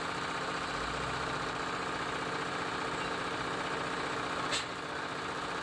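Utility boom truck's engine idling steadily, with a single short sharp click a little before the end.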